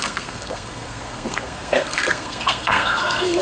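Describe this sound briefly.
A baby's hands splashing and slapping the water of a shallow plastic kiddie pool, in two spells of quick splashes.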